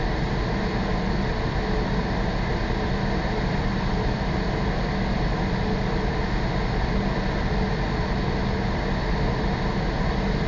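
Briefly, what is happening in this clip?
Steady drone of running building ventilation.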